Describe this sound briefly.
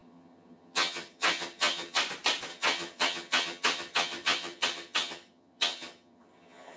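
Staple gun firing a fast run of staples into a canvas stretcher frame: two single sharp shots.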